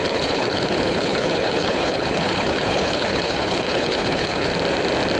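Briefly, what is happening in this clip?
Buell 1125R motorcycle's V-twin engine running steadily at cruising speed, mixed with constant wind and road noise on a bike-mounted camera.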